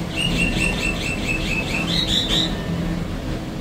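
A bird calling: a quick run of about ten evenly spaced chirps, the last few higher in pitch, over in under three seconds.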